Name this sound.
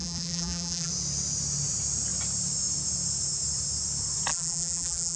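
insects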